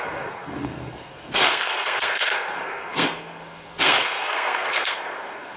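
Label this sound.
rifle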